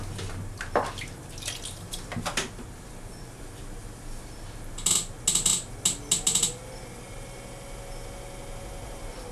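Wet splashing and dripping of water as clay-covered hands work at a potter's wheel and its water bucket, with a burst of splashes about five and a half to six and a half seconds in. A faint tone rises and then holds near the end.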